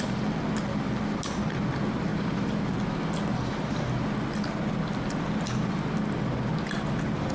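Close-up wet chewing and lip smacking of someone eating braised pork hock with gelatinous, collagen-rich skin. Scattered sharp wet clicks come about once a second over a steady low hum.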